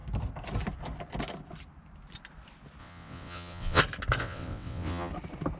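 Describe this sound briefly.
Irregular small clicks and knocks of a screwdriver turning a T15 Torx screw in a plastic sun visor clip, with the trim and tool being handled.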